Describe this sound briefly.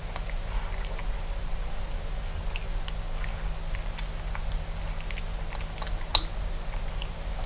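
A maltipoo puppy eating from a clear plastic bowl: chewing, with many short, irregular crunches and clicks, over a steady low hum.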